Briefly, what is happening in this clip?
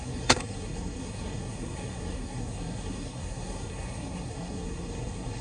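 A steady low machine hum with evenly spaced pitched lines, over which a few sharp clicks and a brief rustle come from wires and a plastic connector being handled.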